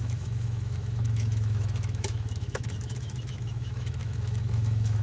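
ATV engine running steadily at low speed, with rattling and clatter from the machine as it rolls over the rough, freshly cut dirt trail.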